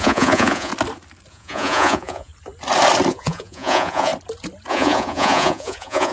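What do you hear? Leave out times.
Water and gravel sloshing in a plastic gold pan as material is washed in muddy water.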